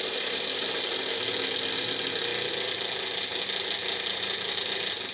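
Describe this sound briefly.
Two cordless impact drivers, a Kimo 20V brushless and a Ridgid, running flat out at their top speed setting and hammering screws into a wooden board. The dense rattling holds steady.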